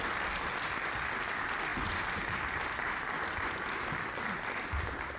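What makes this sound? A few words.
applause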